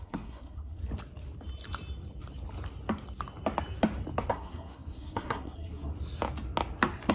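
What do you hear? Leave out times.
Close-miked chewing and mouth sounds of people eating noodles and fried chicken, with many short sharp clicks, over a low steady hum.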